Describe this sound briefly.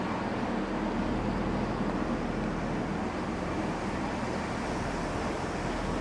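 Freight train of loaded container wagons rolling past at steady speed: a continuous rumble of wheels on rail with a low drone underneath.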